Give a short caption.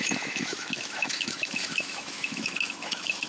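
Rustling and crackling steps through dry grass and leaves.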